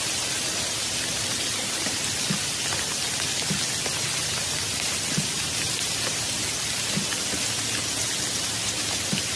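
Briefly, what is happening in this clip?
Steady rain falling, a continuous hiss with many small, scattered drop taps.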